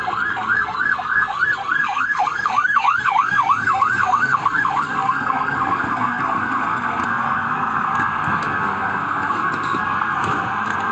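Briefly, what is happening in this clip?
Emergency vehicle siren in a fast rising-and-falling yelp.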